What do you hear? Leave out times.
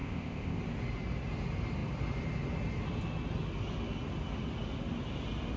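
Shinkansen bullet train running at speed, heard from inside the car's vestibule and washroom.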